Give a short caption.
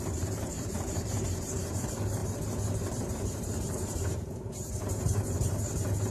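Steel blade of a Takamura HSPS Pro honesuki stroked back and forth on a wet whetstone, a steady scraping rasp as its single bevel is sharpened.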